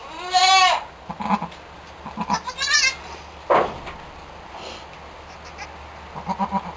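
Goats bleating: a short arching bleat about half a second in and a shorter, higher bleat about two and a half seconds in, from a doe and her newborn twin kids. Soft low murmurs come between the bleats, and there is a sharp click about three and a half seconds in.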